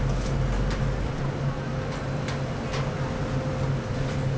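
Bak kwa pork slices sizzling on a wire grill over charcoal, with a few sharp crackles, over a steady low machine hum with a constant higher tone.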